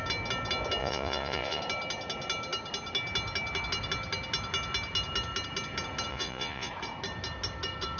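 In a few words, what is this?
crossing bell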